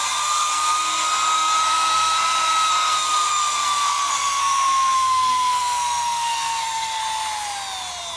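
Small sewing machine motor, a brushed universal motor, running at high speed on a router speed control, with a steady high whine. Near the end the whine falls in pitch as the motor slows and winds down.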